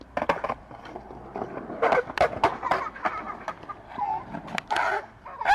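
Skateboard on concrete: wheels rolling, with a string of sharp clacks and knocks from the board, a few of them loud.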